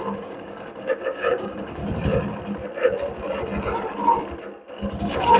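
Innova Classic 22-inch longarm quilting machine stitching free-motion feathers into a quilt, running fairly quietly.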